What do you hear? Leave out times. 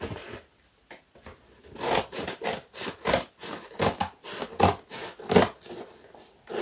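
Scissors cutting through a cardboard mailer in irregular snips, with cardboard crunching and tearing as it is pulled open. A couple of dull knocks on the table.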